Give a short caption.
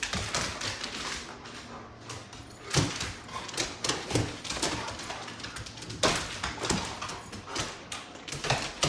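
A Great Pyrenees and a golden retriever play-wrestling on a hardwood floor: a busy, irregular run of claw clicks, scrabbling and paw thumps.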